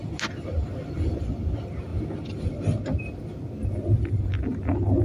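Passenger train running, a steady low rumble heard from inside the carriage, with a few short sharp clicks and knocks scattered through it.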